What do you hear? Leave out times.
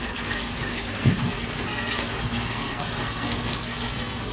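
Steady rushing background noise.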